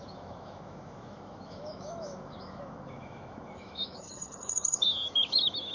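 European robin singing a loud, high warbling phrase about four seconds in, lasting about two seconds, with fainter bird chirps before it.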